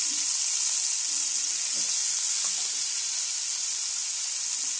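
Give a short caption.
Chicken breast pieces and garlic sizzling steadily in a frying pan over low heat.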